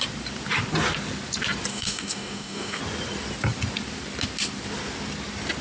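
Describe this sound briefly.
Scattered small clicks and taps, irregular and sharp, from tools and small parts of a smartphone being handled during repair, over a faint low hum.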